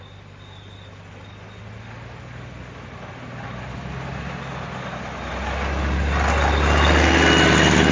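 Gepard tracked anti-aircraft gun's diesel engine running as the vehicle drives closer, growing steadily louder and loudest near the end, then cutting off suddenly.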